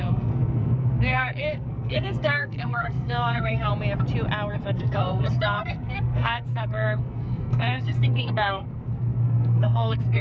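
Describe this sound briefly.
A woman talking over the steady low rumble of a car cabin on the move.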